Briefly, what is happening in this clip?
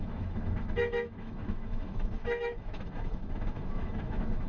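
Steady drone of a Hino RK8 bus's diesel engine and road noise heard from inside the cabin, broken by vehicle horn toots.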